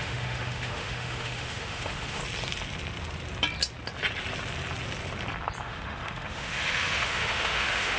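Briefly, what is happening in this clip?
Chicken pieces sizzling as they fry in oil in a cast-iron wok.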